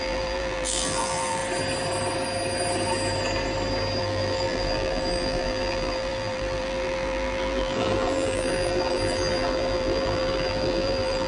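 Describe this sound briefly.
Bench belt sander running with a steady motor hum, while a small wooden block is pressed against the belt again and again, each pass adding a loud rasping hiss of sanding.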